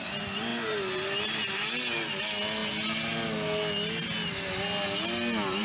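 Skywing Extra 330SC RC aerobatic plane flying low past, its motor and propeller whining and rising and falling in pitch again and again as the throttle is worked.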